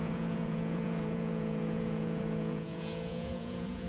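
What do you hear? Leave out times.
SCAT hovercraft's engine and fan running over rushing air.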